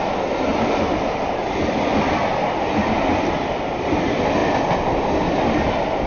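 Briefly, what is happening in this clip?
Steam locomotive Flying Scotsman, an LNER A3 Pacific, passing at speed.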